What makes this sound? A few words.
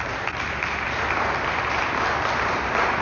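applause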